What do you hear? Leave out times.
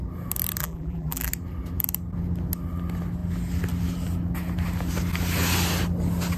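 Hiking shoe being put on and its laces pulled tight: a run of short, quick scrapes, with a couple of sharp clicks.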